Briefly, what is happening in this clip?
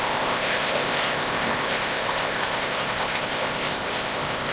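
Steady, loud rushing noise of tsunami floodwater.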